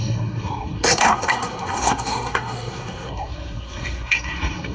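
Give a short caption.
Scattered metal clinks and knocks from handling a Vespa GTS stock exhaust muffler and hand tools against the scooter, with a few sharper knocks standing out.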